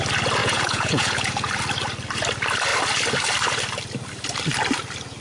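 Muddy shallow water splashing and trickling as hands grope through it and the mud, feeling for catfish. Irregular splashes, the loudest about two and a half seconds in, easing off near the end.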